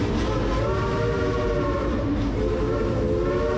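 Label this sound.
steam whistle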